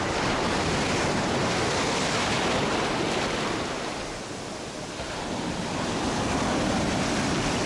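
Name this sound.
sea waves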